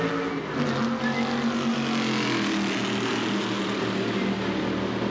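6,200 cc V8 stock race car running hard on track, its engine note stepping down in pitch about half a second in and then sinking slowly.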